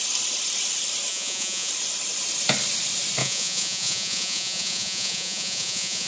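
Marinated steaks sizzling on the hot ribbed plate of an electric contact grill, a steady hiss. Two light clicks come about half a second apart midway through.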